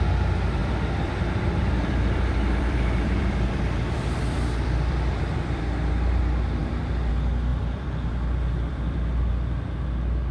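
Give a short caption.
Thai NKF-type diesel multiple unit departing: its diesel engines running loud and steady as the train rolls past.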